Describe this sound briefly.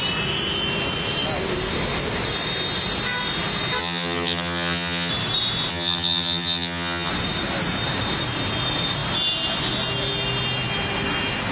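Busy street ambience: traffic running steadily with vehicle horns honking now and then, and people talking.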